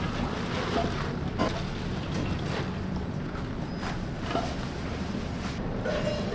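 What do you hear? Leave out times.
Metal pots and utensils clinking and knocking now and then during kitchen work, over a steady low hum.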